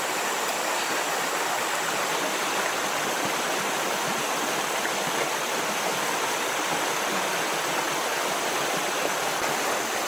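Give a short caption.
Steady, even rushing of flowing water.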